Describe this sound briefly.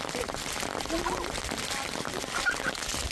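Hailstones and rain falling, a dense patter of countless small hits.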